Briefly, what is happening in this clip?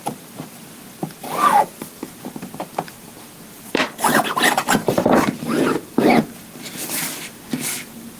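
Glued bookcloth being turned in and rubbed down onto the board wall of a tray: a string of short, irregular scraping rubs, with a few sharp knocks as the work is handled.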